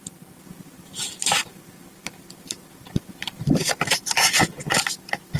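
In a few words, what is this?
kittens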